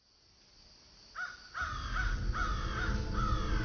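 A crow cawing, a run of about six caws at roughly two to three a second, starting about one and a half seconds in after a moment of silence, over a low rumble.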